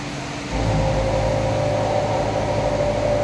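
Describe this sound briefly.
CNC vertical machining centre running.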